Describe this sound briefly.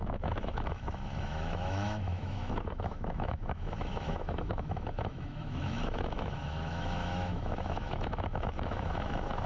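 Engines of several demolition derby vans running at once, revving up and down with overlapping pitches that rise and fall, and frequent knocks and bangs.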